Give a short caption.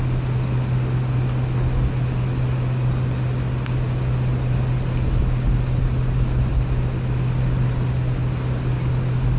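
A steady low machine hum under a constant rushing noise.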